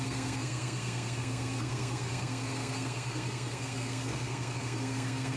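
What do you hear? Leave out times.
Wanhao Duplicator 4 dual-extruder 3D printer running a print: a steady hum from its print-head cooling fans, with the stepper motors whining in tones that shift and switch on and off as the head moves.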